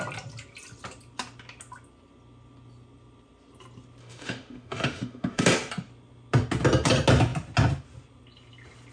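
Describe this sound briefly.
Water sloshing and dripping as a toothbrush is dunked in a vinegar-water solution and scrubbed over a coffee maker's mesh filter screen.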